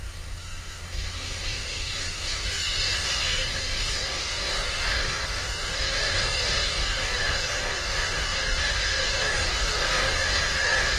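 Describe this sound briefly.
Steady running noise of a motorcycle ride heard from a camera mounted on the bike.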